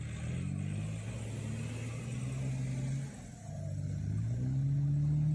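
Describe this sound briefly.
4x4 engines revving hard under load during a strap tow recovery in deep mud.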